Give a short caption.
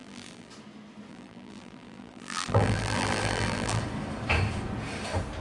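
A wooden board carrying unfired clay tea bowls being handled and lifted onto an overhead rack of metal poles.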